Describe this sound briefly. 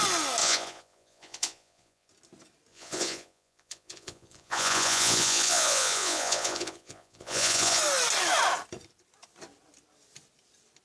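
Cordless drill-driver running in about five short bursts, its motor whine rising and falling in pitch as the trigger is squeezed and released, turning screws in a computer power supply's sheet-metal case. Small clicks and knocks of handling come between the bursts.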